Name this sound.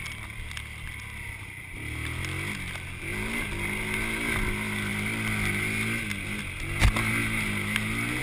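ATV engine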